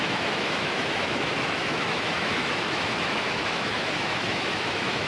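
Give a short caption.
Shallow river water rushing steadily over rocks and gravel, an even unbroken wash of sound.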